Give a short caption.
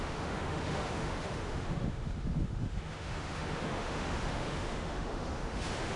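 Sea waves washing onto a beach.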